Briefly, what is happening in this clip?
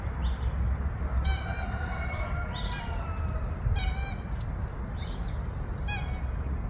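Wild birds calling and chirping repeatedly, short sweeping calls scattered throughout, over a steady low rumble.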